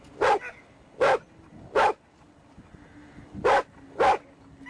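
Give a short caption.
Bearded collie barking repeatedly while herding sheep.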